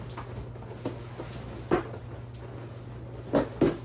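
Latex balloons being handled and pressed together onto a garland: a soft knock about two seconds in, then two sharper knocks close together near the end, the last the loudest.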